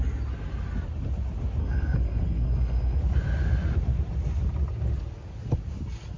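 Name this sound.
boat engine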